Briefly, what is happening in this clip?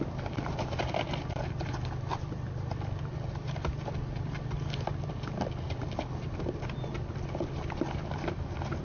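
White-tailed deer stepping and stamping on packed snow: scattered hoof knocks and scuffs.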